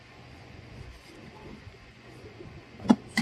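Folding aluminium-alloy phone stand with plastic hinges handled in the hand: faint room noise, then three sharp clicks and knocks of its parts near the end.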